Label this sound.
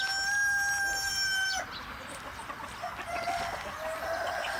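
rooster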